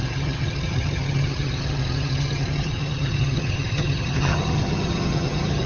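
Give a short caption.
John Deere 5460 forage harvester's diesel engine running steadily, heard from the operator's cab.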